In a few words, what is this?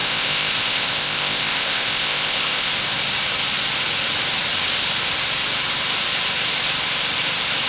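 snowmaking gun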